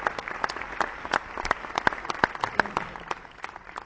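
Audience applauding: many hands clapping at once, tapering off toward the end.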